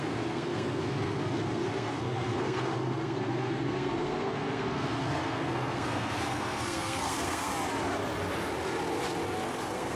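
A pack of dirt-track modified race cars running at racing speed around the oval, their V8 engines blending into a loud, steady drone, with individual engine notes wavering in the second half as cars go by.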